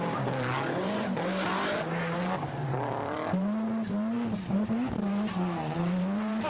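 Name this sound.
car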